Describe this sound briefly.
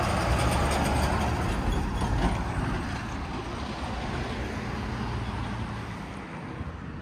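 A semi truck driving past and away with a low engine drone.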